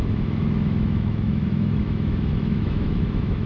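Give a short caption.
Motorcycle engine running steadily at an even pitch, with no revving up or down.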